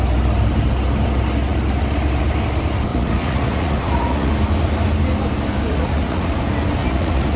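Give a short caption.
Bus engine running under way, heard from the driver's cab, with a steady low rumble and road noise.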